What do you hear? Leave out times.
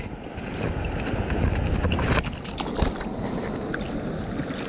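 Fast river water rushing over rocks, with wind buffeting the microphone in a low rumble. Scattered knocks from handling, and the sound drops out briefly a few times.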